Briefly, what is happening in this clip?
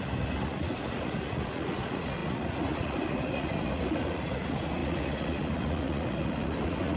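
Intermodal freight train's container well cars and trailer-carrying spine cars rolling past: a steady rumble of steel wheels on the rails with clickety-clack over the joints and faint high wheel squeals now and then.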